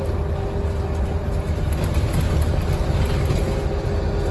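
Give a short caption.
Scania N230UD double-decker bus heard from inside the cabin as it drives: the rear-mounted five-cylinder diesel runs with a deep rumble, and its note rises and falls as the ZF automatic gearbox works through the gears. Occasional knocks and rattles come from the bus body.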